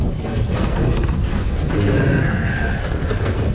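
Wind buffeting the microphone on an open boat, a steady rumbling noise, with a few faint clicks and knocks.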